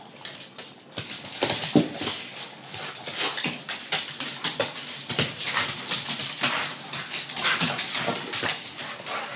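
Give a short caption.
Pit bull-type dogs playing: barks and whimpers mixed with many short sharp clicks and scuffles of paws on a wooden floor.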